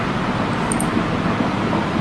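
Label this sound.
computer mouse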